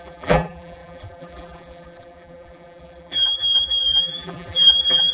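A single clunk as the George Knight DK20S heat press is clamped shut, then the press's timer alarm sounding a high steady beep in two long tones of about a second each, signalling that the timed pressing cycle is done.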